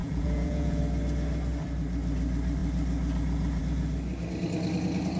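1974 Ford Bronco's 302 V8, fitted with ceramic headers, running steadily as the truck drives along, with a change in tone about four and a half seconds in.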